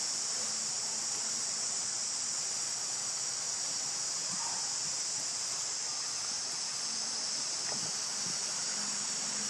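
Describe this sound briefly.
A steady, high-pitched chorus of insects droning without a break.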